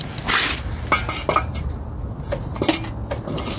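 Metal clinks and rattles of an adjustable oil filter wrench being handled and fitted, a handful of short sharp taps spaced over the seconds, over a low steady rumble.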